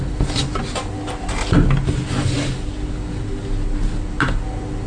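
A few light clicks and knocks of hand tools and wire being handled on a workbench, the sharpest about one and a half seconds in and another near the end, over a faint steady hum.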